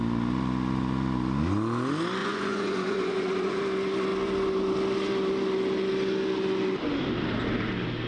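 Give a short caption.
Modified Can-Am Maverick X3's turbocharged three-cylinder engine under hard acceleration on dirt.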